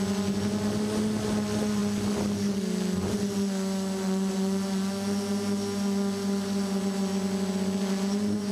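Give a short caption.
DJI Flame Wheel F330 quadcopter in flight: its four electric motors and propellers make a steady buzzing hum.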